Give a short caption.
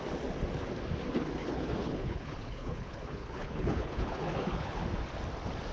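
Sea waves washing and foaming over shoreline rocks, swelling and easing in surges, with wind buffeting the microphone.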